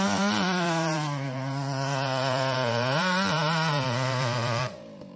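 Two-stroke chainsaw revved to full throttle, its pitch dropping as the chain loads up in the cut, then running steadily under load with a brief rise partway through. The throttle is released suddenly about four and a half seconds in.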